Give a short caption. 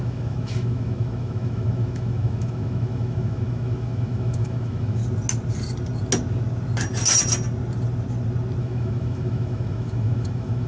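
Small clicks and taps of a steel ruler, pencil and aluminium plate being handled on a tabletop while measuring and marking, over a steady low hum.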